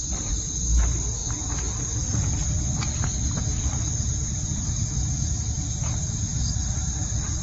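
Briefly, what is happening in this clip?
Steady high-pitched chorus of insects.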